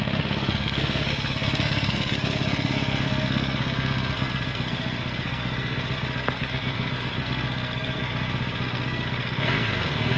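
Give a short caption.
1972 Honda CB175's air-cooled parallel-twin engine idling steadily, freshly started.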